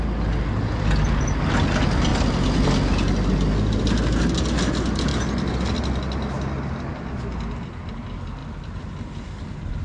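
Motorcycle engines running, a steady low rumble that drops away about three-quarters of the way through.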